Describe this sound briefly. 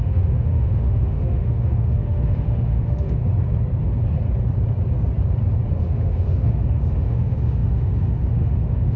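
Steady, loud low rumble of an Italo high-speed train running at speed, heard from inside the passenger cabin.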